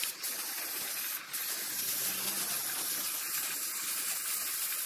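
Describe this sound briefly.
A sandpaper block rubbed by hand over primed plastic motorcycle fenders and side panels, a scratchy hiss of quick back-and-forth strokes.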